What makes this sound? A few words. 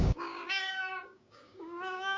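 cat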